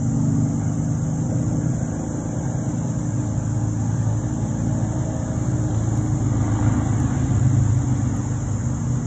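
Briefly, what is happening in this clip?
Insects chirring in a steady high-pitched chorus.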